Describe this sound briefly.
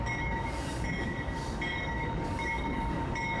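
A diesel freight train of tank cars rolling in, its locomotive engines rumbling under a steady high whine.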